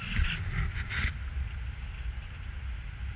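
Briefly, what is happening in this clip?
Wind noise on a camera microphone from the airflow of a paraglider in flight: a steady low rumble and buffeting.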